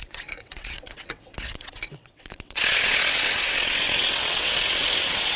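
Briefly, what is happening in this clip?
Ratchet wrench loosening a bolt on an engine's intake area.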